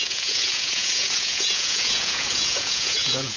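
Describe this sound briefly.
Cluster beans (gwar phali) sizzling in hot oil with onions in a steel kadhai.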